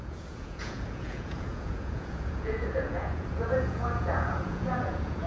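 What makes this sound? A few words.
subway train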